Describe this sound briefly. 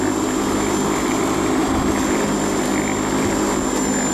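Einhell GC-EM1030 electric lawnmower running and cutting grass: a steady motor hum with a high whine, which sags briefly now and then under load. The motor turns freely after a seized bearing was dealt with, and the mower cuts normally.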